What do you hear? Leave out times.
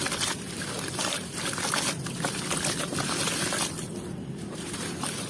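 Hands squeezing and crumbling a wet block of red dirt over a basin of muddy water.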